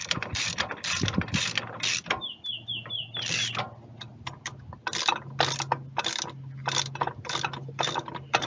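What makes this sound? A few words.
ratchet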